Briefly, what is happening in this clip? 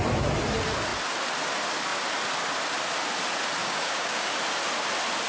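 Steady rushing of muddy floodwater, an even hiss-like wash.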